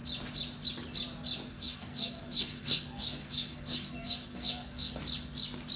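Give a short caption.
Birds calling.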